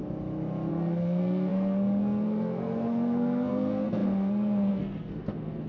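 Audi RS3's turbocharged five-cylinder engine accelerating hard, heard from inside the cabin: the pitch climbs for about four seconds, breaks briefly as it changes gear, then the engine eases off about a second later.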